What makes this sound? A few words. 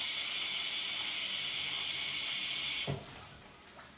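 water tap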